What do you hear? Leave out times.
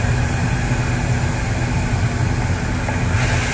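Chopped onion frying in an aluminium pressure cooker used as an open pan, stirred with a wooden spatula that knocks against the pot a few times.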